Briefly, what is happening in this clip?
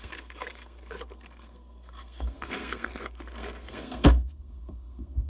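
Foil seed pouches crinkling and rustling as they are handled and sorted in a row.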